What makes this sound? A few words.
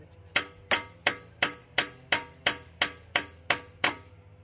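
starter solenoid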